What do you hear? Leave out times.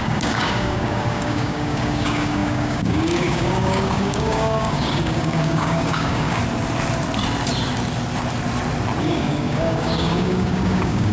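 Hoofbeats of a horse galloping and turning around barrels on arena dirt, an irregular run of soft thuds.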